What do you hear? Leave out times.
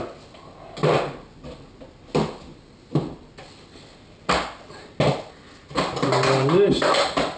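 Plastic clicks and knocks as the filled paint cup of an Earlex HV3500 spray gun is fitted and the gun is handled and set down on its cardboard box.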